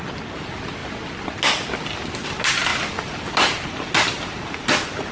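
A series of sharp cracks or knocks, six in all, roughly a second apart, followed near the end by a couple of dull low thuds, over a faint steady background hiss.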